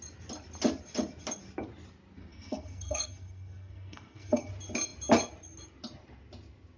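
A wooden rolling pin rolling out paratha dough on a marble rolling board. The pin and the stone knock and clack together in a dozen or so irregular sharp clicks, the loudest a little past the middle.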